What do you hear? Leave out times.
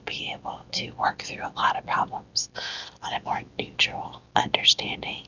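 A woman whispering steadily in soft, breathy speech.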